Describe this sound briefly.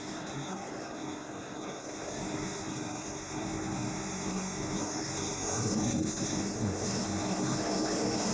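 JR 201 series electric train running in alongside the platform, a steady rumble of motors and wheels.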